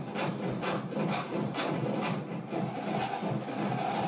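Marching drumline percussion played over home-theatre speakers: crisp drum strokes about twice a second over a steady low drum rumble.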